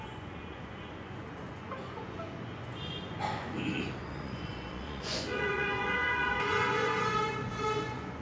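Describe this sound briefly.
Samsung Galaxy J7 Pro startup sound playing from the phone's speaker as it boots to the Samsung logo.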